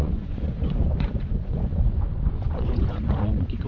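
Strong wind buffeting the microphone in gusts, over water slapping against the hull of a fishing kayak.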